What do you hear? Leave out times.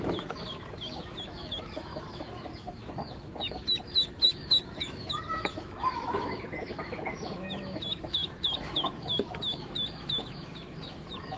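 A group of eight yellow ducklings peeping without pause.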